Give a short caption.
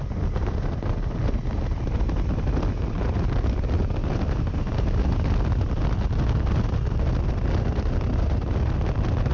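Steady rush of wind buffeting the action camera's microphone as a KTM 390 Adventure motorcycle rides along at speed, the wind noise masking the engine.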